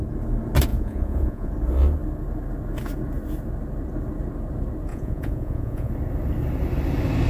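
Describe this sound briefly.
Jaguar cabin with the engine idling and the climate control blower pushing air through the dash vents.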